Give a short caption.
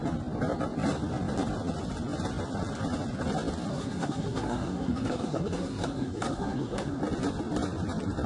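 Firecracker stock burning in a fireworks shop fire: a steady loud din shot through with frequent small crackles and pops.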